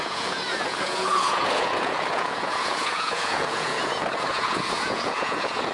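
Several race cars' engines revving as they lap and pass close by on a short oval track, the engine note rising and falling.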